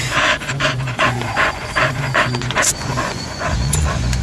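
A frightened dog panting quickly, about three breaths a second.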